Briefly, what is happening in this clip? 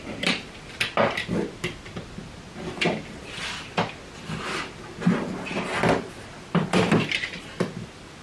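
Hand work with sewing cutting tools on a cutting mat: irregular sharp clicks and knocks of a plastic quilting ruler and rotary cutter being picked up and set down, with cotton fabric rustling as it is moved.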